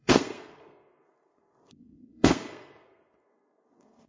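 Two shots from an H&R 1871 Pardner pump-action 12-gauge shotgun firing birdshot, about two seconds apart, each a sharp blast with a short echoing tail.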